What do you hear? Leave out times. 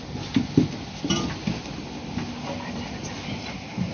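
Scattered light knocks and clinks of kitchenware: thin wooden rolling pins tapping on dough and a metal pan and tray being handled while bread dough is rolled out. The sharpest knock comes late on.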